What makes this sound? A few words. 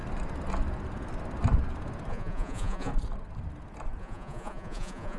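wind noise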